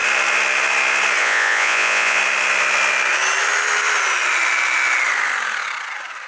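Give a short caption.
Corded angle grinder grinding the concrete floor-to-wall joint of a pool.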